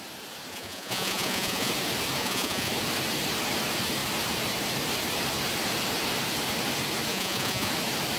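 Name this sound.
rain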